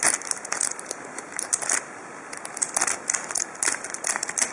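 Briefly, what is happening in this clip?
Triple-peak rake scraping rapidly in and out of the keyway of a 7-pin ASSA steel padlock, a fast run of metallic clicks and scrapes as the rake strikes the pins.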